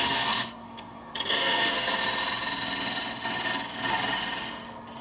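A turning gouge cutting a spinning maple spindle blank on a wood lathe, rounding over its profile. There are two cuts, a short one and then a longer one from about a second in, over a steady hum.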